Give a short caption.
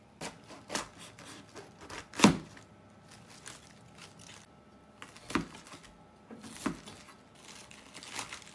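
Fresh cabbage leaves being torn and pulled off the head: irregular crisp tearing and crunching, with sharp knocks on the cutting board.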